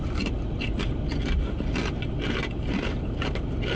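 A person chewing a crunchy ridged Ruffles potato chip with the mouth closed. It sounds as a faint, irregular series of crisp crunches.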